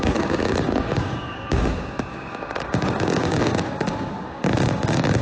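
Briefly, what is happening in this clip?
Fireworks display.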